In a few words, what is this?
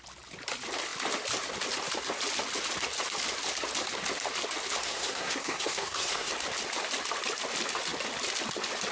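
water splashing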